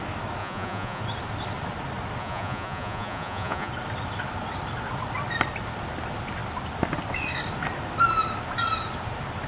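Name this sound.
bald eagle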